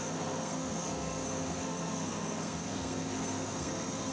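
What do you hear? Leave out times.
Countertop blender in a clear sound enclosure blending a green tea drink; the motor comes on abruptly and runs steadily at a constant pitch.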